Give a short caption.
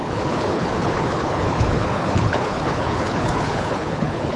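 Steady rush of river water running over rapids and riffles.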